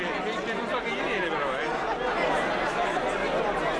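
A large, tightly packed crowd talking all at once: a steady din of many overlapping voices.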